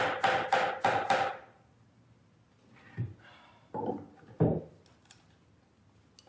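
Wooden mallet driving a carving chisel into a wooden figure: quick, even blows about five a second that stop about one and a half seconds in. A few duller knocks follow a couple of seconds later.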